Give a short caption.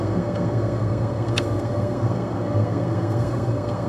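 Steady machine hum with several steady tones, like a fan or air-conditioning unit running in a small room.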